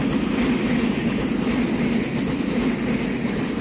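Twelve-car EMU3000 electric multiple unit passing close by, a steady noise of its wheels and carriages running on the track.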